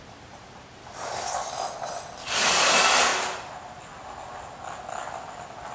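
Small robot car's electric drive motors whirring in short bursts under PWM speed control; the loudest burst, about a second long, comes near the middle, with a fainter one near the end.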